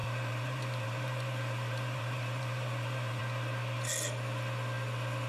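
JET 9x20 benchtop metal lathe running at a steady speed, with a strong low motor hum, while a twist drill bores into the end of spinning brass bar stock. A brief high squeal from the cut comes about two-thirds of the way through, and the sound cuts out for an instant near the end.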